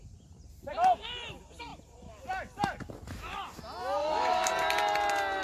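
Players on a baseball field shouting, building about three and a half seconds in into a long, loud group yell. A few sharp claps come near the end.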